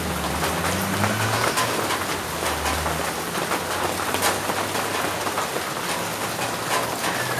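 Rain falling, an even patter of drops with a low hum underneath.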